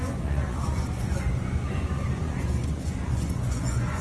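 Soft, irregular scratching of a paintbrush laying glaze on the inside of a bisque-fired clay bowl, over a steady low room hum.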